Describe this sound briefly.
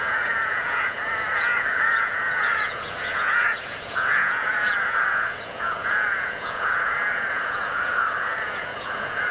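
A flock of crows cawing continuously, with many short calls overlapping.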